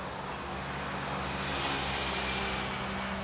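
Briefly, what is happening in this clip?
Approaching CT273 steam locomotive, a C57 type, and its train running, the sound growing louder throughout.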